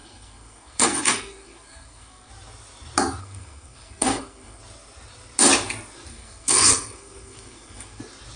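Metal spoon scraping and knocking against an aluminium wok while stirring noodles in liquid: about six short clatters spaced one to two seconds apart, the first two close together.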